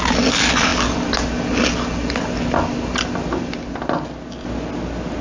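Crisp toasted sliced-bread rusk being bitten and chewed close to the microphone. A loud crunching bite comes right at the start, then chewing crunches that thin out and stop about three and a half seconds in.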